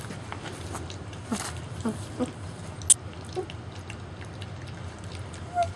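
German Shepherd puppies jostling at a metal bowl: soft clicks and rustles with a few short puppy grunts. One sharp, loud click a little past halfway stands out above the rest.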